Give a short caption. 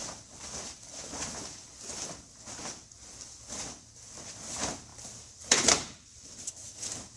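Several taekwondo students' uniforms snapping and bare feet stepping and landing on the mat as they perform a poomsae in unison, in an irregular run of short swishes and thuds.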